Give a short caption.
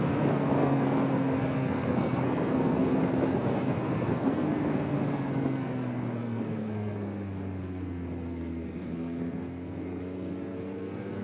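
Sport motorcycle engine under way on the road with wind rushing past, its pitch rising and falling with the throttle.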